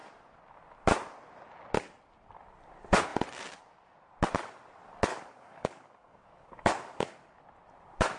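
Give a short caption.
Aerial fireworks display.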